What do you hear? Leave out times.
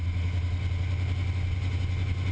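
Pontiac 455 V8 in a Buick station wagon, heard from inside the cabin, running steadily at low speed with a deep, loud low note.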